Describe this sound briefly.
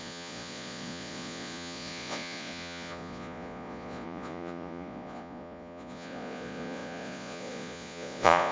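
LEGO Mindstorms robot's servo motors whirring as its claw grips and lifts the ball.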